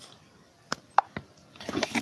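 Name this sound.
handling noise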